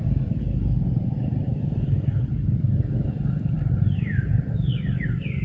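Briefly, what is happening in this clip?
Steady low rumble.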